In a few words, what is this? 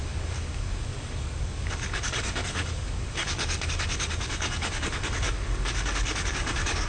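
nail file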